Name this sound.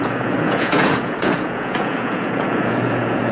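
boat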